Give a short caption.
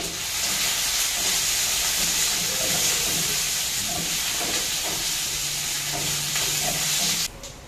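Green vegetables stir-frying in a hot wok over a gas flame, stirred with a wooden spatula.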